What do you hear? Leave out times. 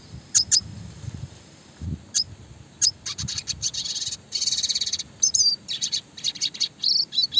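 Red siskin singing in quick phrases of high chirps, sweeping notes and very fast rattling trills.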